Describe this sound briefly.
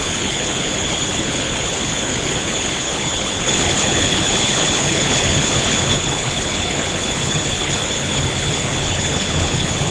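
Stream water flowing with a steady rushing sound, and insects keeping up a continuous high drone in two steady pitches.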